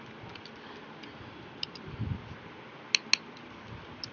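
A handful of faint clicks from working a laptop's keyboard and trackpad, two of them in quick pairs.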